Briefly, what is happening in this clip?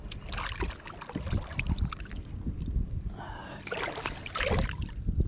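Shallow water sloshing and splashing around a person's legs as he wades, in irregular bursts over a low rumble, with heavy breathing from the effort.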